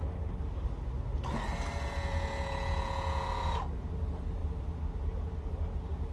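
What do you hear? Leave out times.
Twin 7.4-litre (454) GM V8 inboard engines idling at low speed, a steady low rumble.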